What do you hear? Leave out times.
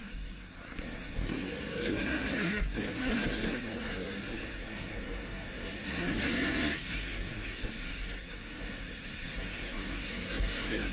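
Suzuki motocross bike ridden hard, heard from the rider's helmet camera: the engine revs up and falls off again and again as it accelerates and shifts around the track, over steady wind and track noise.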